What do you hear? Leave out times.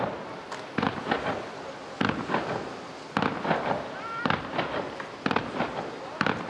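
Fireworks display.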